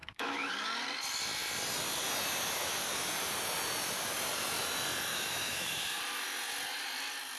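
Abrasive chop saw starting up about a third of a second in, its motor spinning up with a rising whine, then grinding steadily through a steel exhaust tube.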